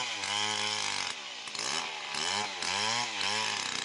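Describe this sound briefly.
Stihl MS 070 two-stroke chainsaw ripping lengthwise through a jackfruit log.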